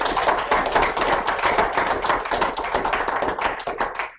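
Small audience applauding: a few first claps, then steady dense clapping for about four seconds that dies away near the end.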